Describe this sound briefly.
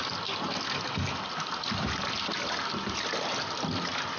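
Water running steadily, rinsing through the nasal cavity of a boiled deer skull to wash out loose tissue, with a few knocks along the way.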